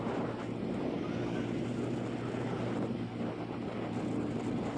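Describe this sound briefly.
Motorbike engine running steadily while riding, with wind buffeting the bike-mounted camera's microphone.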